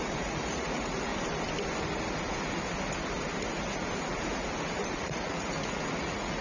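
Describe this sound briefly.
Heavy typhoon rain falling steadily on trees, a continuous even hiss. A few sharp ticks stand out now and then.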